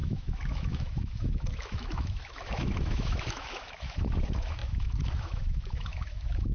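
Wind buffeting the microphone in irregular gusts, with a lighter hiss over it about one and a half to three and a half seconds in.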